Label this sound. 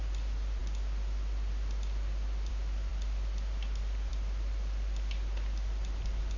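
clicks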